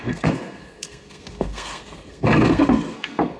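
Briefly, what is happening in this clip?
An aluminium engine piston being handled and turned over on a metal workbench.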